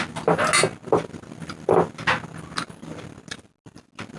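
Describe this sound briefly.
Close-miked eating sounds of soaked rice (panta bhat) eaten by hand: wet chewing and lip smacks, with fingers squishing rice in a bowl of water.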